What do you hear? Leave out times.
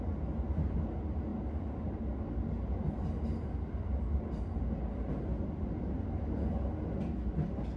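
Interior running noise of a JR 209 series 500 commuter train car under way: a steady rumble of wheels on rail and running gear.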